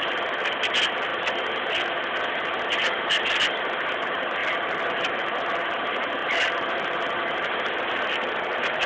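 John Deere tractor engine running hard under load while pulling a plough, a steady, loud drone with occasional short knocks and rattles.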